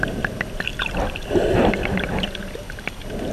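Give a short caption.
Muffled underwater sound through a waterproof GoPro housing.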